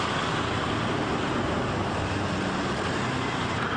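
Steady road traffic noise: vehicle engines and tyres on a busy road.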